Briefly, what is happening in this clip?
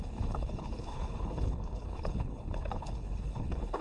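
Mountain bike being ridden over a rough trail: a steady rumble of tyres and wind buffeting on a GoPro mounted on the bike or rider.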